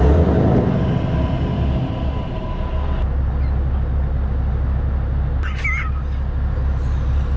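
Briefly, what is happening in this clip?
A lorry's diesel engine idling steadily, heard from inside the cab.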